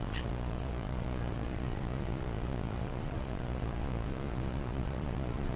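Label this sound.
traffic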